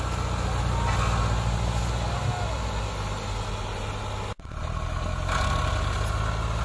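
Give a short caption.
Ford 3610 tractor engine running steadily under heavy load as it hauls a towering sugarcane trolley.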